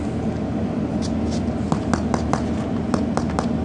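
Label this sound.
puppy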